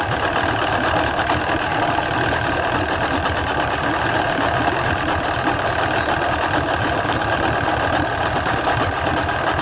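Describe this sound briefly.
Outboard motor on a small fishing boat idling steadily.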